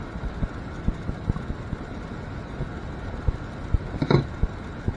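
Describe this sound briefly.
Small clicks and taps from handling wires, male crimp terminals and a wire crimper.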